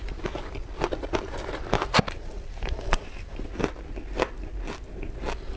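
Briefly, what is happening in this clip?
Mouthfuls of matcha-powdered shaved ice being bitten and chewed: dense, continuous crunching and crackling of ice.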